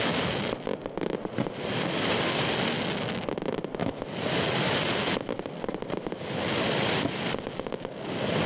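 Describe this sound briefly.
Fireworks display.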